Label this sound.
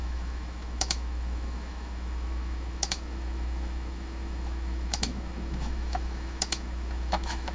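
computer keyboard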